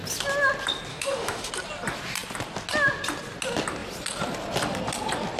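Table tennis rally: the ball is struck back and forth by the paddles and bounces on the table in quick, irregular sharp clicks, during a long doubles rally.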